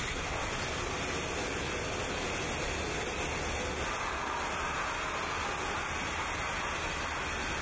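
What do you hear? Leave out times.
Steady rushing noise with a low hum underneath and no distinct events.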